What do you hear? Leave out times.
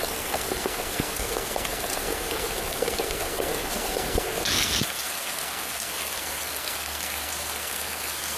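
Heavy rain with hail, a steady hiss of downpour with many sharp ticks of hailstones striking the wet ground and leaves.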